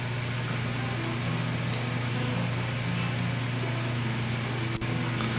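Steady low hum with an even hiss over it, unbroken except for a brief dip about four and a half seconds in.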